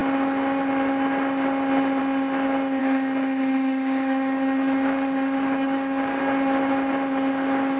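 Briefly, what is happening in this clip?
An RC plane's motor and propeller, heard from the onboard camera, run at a steady whine with a rush of wind over the microphone.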